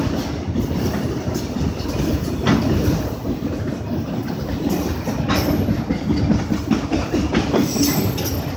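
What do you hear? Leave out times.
Freight train of autorack cars rolling past close by: a steady rumble of steel wheels on rail, broken by repeated sharp clicks.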